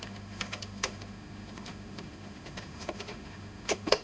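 Clear plastic blister packaging being handled and pulled out of a small cardboard box: scattered clicks and crackles, the two loudest about three and a half seconds in, over a steady low hum.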